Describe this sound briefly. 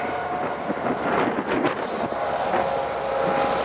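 Two Canadian Pacific diesel locomotives moving slowly along the track.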